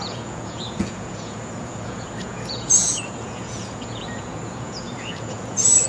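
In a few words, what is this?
bird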